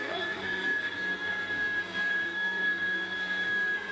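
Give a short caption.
Electric meat grinder's motor running with a steady whine while raw meat is fed in and minced.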